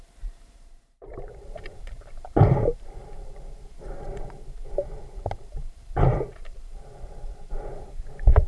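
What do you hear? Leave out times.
Muffled water sounds picked up by a camera in a waterproof housing underwater, with water sloshing and rushing past.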